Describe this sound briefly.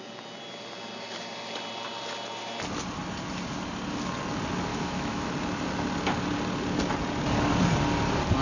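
Outdoor air-conditioning condenser unit running in cooling mode.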